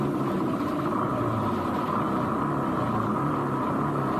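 Motorcycle engine running at low speed, its pitch shifting slightly, under a steady rushing noise.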